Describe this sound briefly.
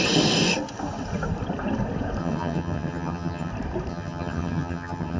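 Scuba regulator exhalations underwater.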